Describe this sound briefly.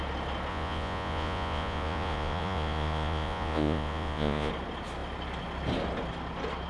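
Diesel engine of a Peterbilt 362 cabover tractor idling steadily while its lowboy trailer's gooseneck is detached.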